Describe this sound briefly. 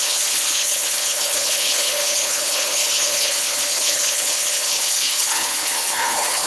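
Angle grinder with a flap disc sanding a carved wooden shovel handle: a loud, steady whine with a hiss of abrasion.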